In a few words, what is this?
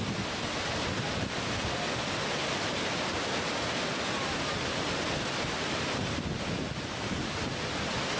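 waterfall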